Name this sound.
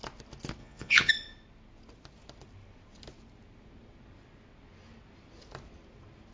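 parrot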